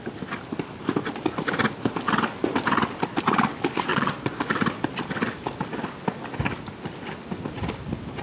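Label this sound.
horse hooves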